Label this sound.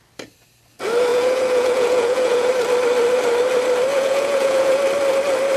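coffee grinder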